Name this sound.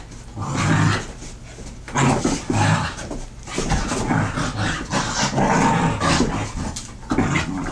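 dog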